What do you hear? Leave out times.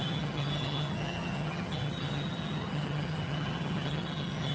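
Street traffic in a jam: a steady mix of idling and creeping car and motorbike engines, with horns sounding again and again in short and longer blasts.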